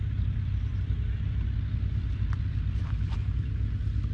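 Allis-Chalmers ED40 tractor's 2.3-litre four-cylinder diesel engine idling steadily, a low, even rumble.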